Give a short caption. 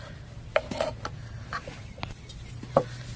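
Knife cutting boiled conch meat on a wooden cutting board: irregular knocks of the blade on the wood.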